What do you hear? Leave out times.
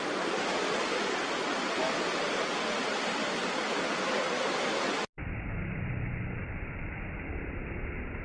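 Waterfall: a steady rush of falling water.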